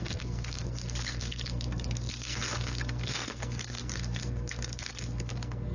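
Foil trading-card pack wrapper being torn open and crinkled, a dense crackling that is heaviest in the middle. It starts with a sharp knock.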